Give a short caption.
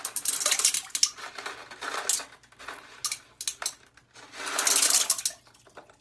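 Hard Runts candies falling into toilet bowl water.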